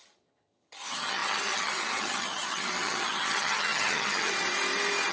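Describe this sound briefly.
Electric sander sanding a wooden door.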